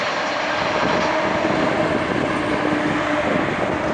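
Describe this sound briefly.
Airbus A320-200 jet engines on landing approach: a steady rushing noise with a thin whine on top. It grows louder as the airliner passes close, and the whine slides slightly down in pitch as it goes by.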